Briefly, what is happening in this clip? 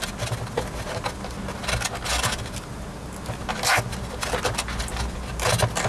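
Small plastic clicks and rustling as hands handle RC wiring: red and black leads with plastic plug connectors being fitted together and plugged into a radio receiver.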